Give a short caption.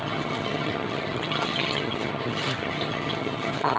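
Metal hacksaw scraping across a rock-hard cooked block.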